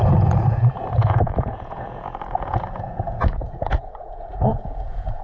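Muffled underwater river sound heard through a submerged camera: a churning, gurgling rumble of current. Two sharp clicks come a little past the middle.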